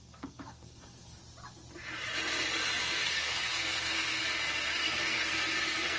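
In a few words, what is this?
garden hose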